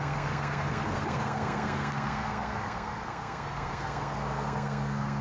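Cessna 310R twin-engine piston airplane flying overhead, a steady engine and propeller drone with a low hum.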